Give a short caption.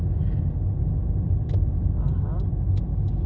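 Car engine and road rumble heard from inside the cabin while driving.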